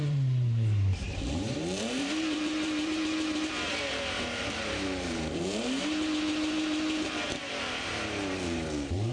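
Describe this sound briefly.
Cars revving their engines one after another in a rev contest. First a smart fortwo held at steady high revs.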